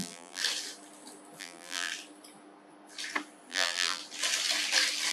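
Plastic snack packet crinkling and rustling as it is handled, in short scattered bursts that come thicker and louder over the last two and a half seconds.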